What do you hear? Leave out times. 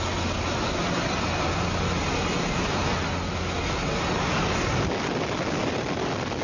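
Jump plane's engine running with a steady low drone under loud wind noise rushing in through the open door at altitude.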